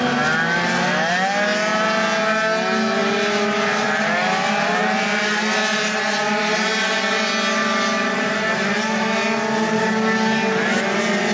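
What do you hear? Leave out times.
A pack of 50cc two-stroke racing scooters running round a track, several engines at once whining and rising and falling in pitch as they brake and accelerate through the corners, over a steady low drone.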